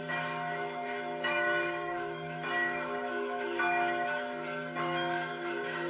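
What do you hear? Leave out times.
Church bells ringing a long, continuous peal from the village bell tower.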